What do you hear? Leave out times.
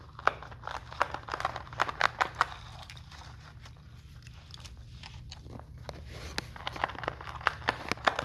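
A rabbit gnawing a large pine cone.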